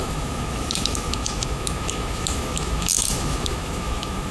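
Hand wrench tightening the bolts on a small outboard's lower unit: faint, scattered light clicks, with a short cluster of them about three seconds in.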